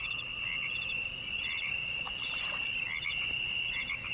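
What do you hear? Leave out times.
Chorus of calling frogs and insects: a steady high-pitched trill throughout.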